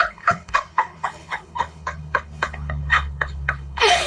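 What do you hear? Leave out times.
A boy laughing hysterically in a rapid run of short, breathy giggles.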